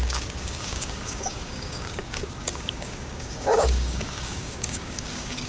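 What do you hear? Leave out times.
Four-week-old Corgi-Sheltie mix puppies whining and whimpering in short pitched cries while crowding in to nurse.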